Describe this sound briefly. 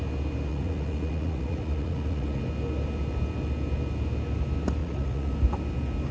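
Steady machine hum and whir throughout.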